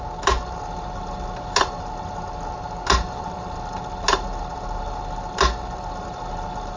Sound effects > Other mechanisms, engines, machines
COMAv-Blue Snowball Microphone, MCU Projector, Film, Switch, 8mm, Super 8 Nicholas Judy TDC
Bell and Howell 8mm-Super 8 film projector switching from 8mm to super 8 and back.